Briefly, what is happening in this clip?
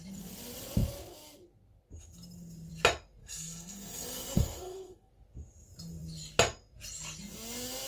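Hill MK4 hand pump for PCP air rifles being worked in slow full strokes.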